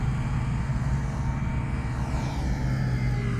stodby, lolland, combined harvester
a combined harvester in a barley field - then stopping and run down of the machine - some wind
international landscapes - topographic field recordings and social ambiences